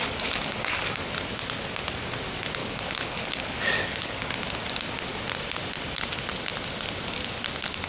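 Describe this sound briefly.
Bonfire of branches and twigs burning, crackling with many irregular sharp pops over a steady hiss.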